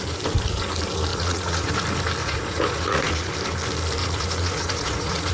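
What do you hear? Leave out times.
Chicken and jackfruit-seed curry simmering in a pan, its gravy bubbling steadily. A few short knocks break in.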